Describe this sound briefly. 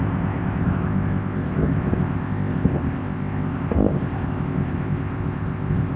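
Steady low rumble of a car ferry under way, the Howe Sound Queen's engines and water noise heard on her open car deck.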